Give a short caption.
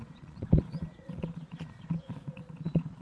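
Footsteps on grass.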